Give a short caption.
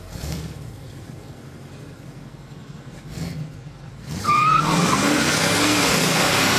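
Ford Mustang Mach 1 V8 running and revving.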